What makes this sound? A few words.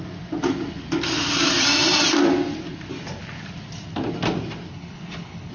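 cordless drill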